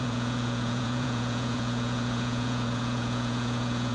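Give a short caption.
Gleaner combine's engine running steadily with a deep, even hum under a rushing mechanical noise, heard close up from on the machine.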